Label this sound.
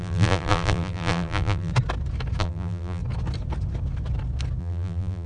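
car parts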